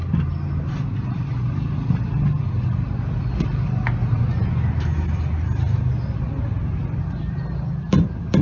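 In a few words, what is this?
rubber mallet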